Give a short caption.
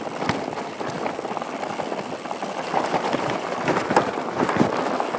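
Downhill mountain bike descending fast over rocky dirt singletrack, heard from a helmet-mounted GoPro: a continuous crunch and rattle of tyres, chain and frame over gravel and stones.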